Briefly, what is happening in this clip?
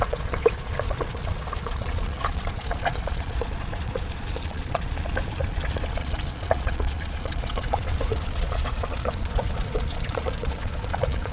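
Water trickling steadily into a small pond, with many small plinks of drops and a low rumble underneath.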